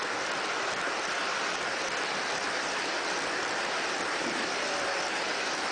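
O-gauge model passenger train passing close by, its metal wheels rolling on the track in a steady rushing noise.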